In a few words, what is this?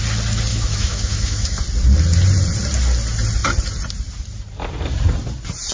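pickup engine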